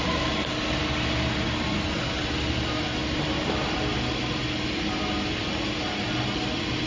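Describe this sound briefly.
Thermwood C-40 CNC router running.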